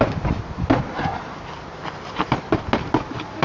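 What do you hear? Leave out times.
Fists striking a rope-hung punching bag: sharp, irregular smacks, often in quick runs of two or three.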